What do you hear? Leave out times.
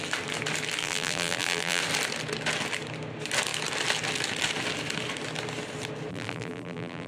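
Plastic snack bag of pork rinds being pulled open and rustled as a hand reaches in for a rind.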